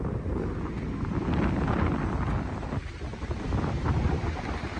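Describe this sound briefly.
Wind buffeting the microphone in gusts, over the wash of surf on a shingle beach.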